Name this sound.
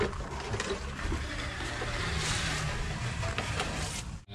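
liquid pouring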